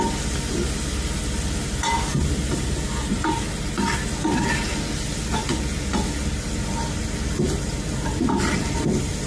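Black spatula scraping and tapping in a non-stick frying pan as lightly browned onion pieces are scooped out of hot oil, with the oil sizzling underneath. The strokes come irregularly, about one every second.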